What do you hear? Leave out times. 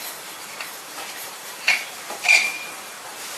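Wooden table legs knocking and clicking against the bamboo tabletop and snapping into its metal storage clips: scattered light clicks.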